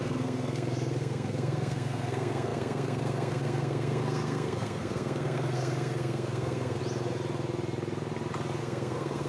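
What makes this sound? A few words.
engine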